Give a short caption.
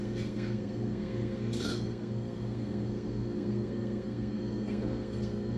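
A steady low hum, with scattered faint clicks and rustles from someone handling and eating fried chicken at a table.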